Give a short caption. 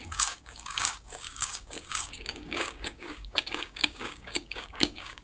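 Close-miked crunching and chewing of a flaky, caramelized kouign-amann pastry: a dense run of sharp, crisp crackles as the laminated crust breaks between the teeth.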